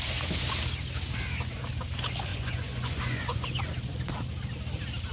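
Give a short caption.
A flock of chickens, hens and roosters together, clucking.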